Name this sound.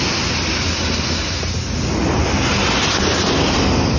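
carpet cleaning wand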